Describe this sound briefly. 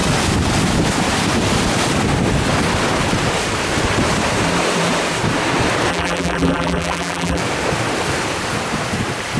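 Strong wind buffeting the microphone over the steady rush of waves and water along a J80 sailboat's hull under sail.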